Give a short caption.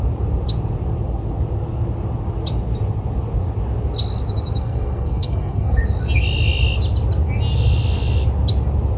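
Outdoor nature ambience: an insect trill pulsing steadily throughout, with several short bird calls, over a steady low rumble.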